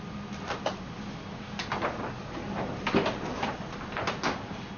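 Stiff printed sign sheet and laminating film crackling and snapping in a run of sharp, irregular bursts as the sheet is fed through a roll laminator, over a steady low hum.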